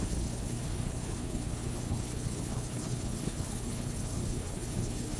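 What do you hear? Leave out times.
Steady hiss and low electrical hum from an old videotape recording with no programme sound.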